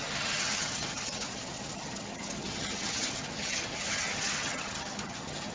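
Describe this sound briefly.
Cucumber thalipeeth batter sizzling on a hot tawa as it is patted and spread flat with wet fingers: a steady hiss that swells and eases a little as the hand moves.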